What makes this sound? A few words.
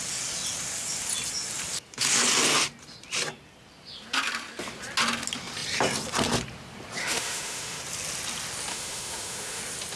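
watering can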